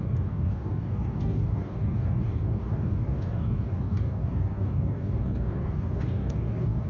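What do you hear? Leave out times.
Steady cabin noise of a Boeing 777-300 in flight, a constant low rumble of engines and rushing air, with a few faint ticks over it.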